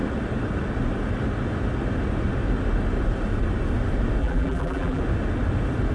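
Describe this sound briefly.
Steady low rumble inside a moving car's cabin: engine and tyre noise while driving.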